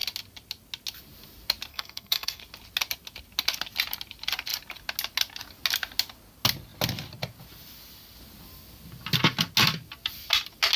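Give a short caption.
Hard plastic parts of a DX Zyuohger combining-robot toy being handled: quick clicks, snaps and clatter as pieces are pulled apart and fitted together.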